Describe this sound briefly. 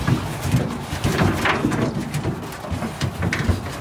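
Bulldog puppies play-fighting, with low grumbling growls and whines, mixed with short clicks and scrapes of their paws and claws on the metal truck bed.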